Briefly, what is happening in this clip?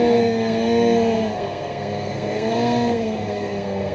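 2008 Ski-Doo Summit XP snowmobile's two-stroke engine running hard through deep powder, its pitch rising and falling with the throttle.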